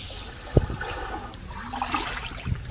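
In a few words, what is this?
ocean waves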